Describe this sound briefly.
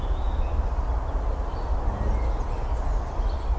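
Outdoor woodland ambience: small birds chirping and calling on and off over a steady low rumble of wind.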